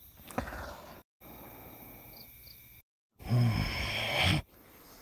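A deep, rough growl lasting about a second, starting about three and a half seconds in. Before it the sound drops out to dead silence twice.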